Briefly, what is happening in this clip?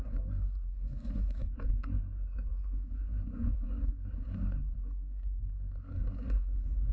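Scott Spark 960 mountain bike riding down a dirt and gravel trail, heard from a camera on the bike: a steady low rumble of tyres rolling over the ground, with many small clicks and rattles from the bike over the bumps.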